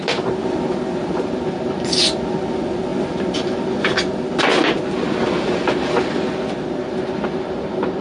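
A few clicks and knocks from a plastic syringe and stopcock being handled, with a short rustle and then the loudest short clatter about four and a half seconds in, over a steady hum.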